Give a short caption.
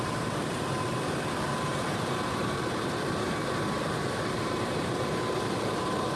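John Deere 9970 cotton picker running while harvesting: a steady machine drone from the engine and picking units, with a thin steady whine on top.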